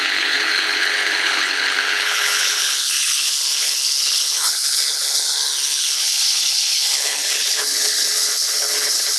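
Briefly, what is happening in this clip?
Scattered light clicks and knocks of tools being handled.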